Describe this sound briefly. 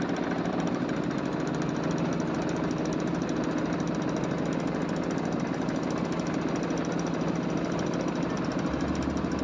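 Motorboat engine running steadily, heard from on board.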